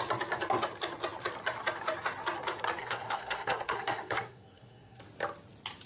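A metal spoon clicking quickly and evenly against the sides of a stainless steel saucepan as cocoa is stirred into hot milk; the stirring stops about four and a half seconds in, leaving a few single clinks.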